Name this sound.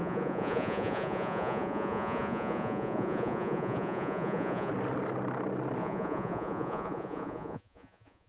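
aircraft engine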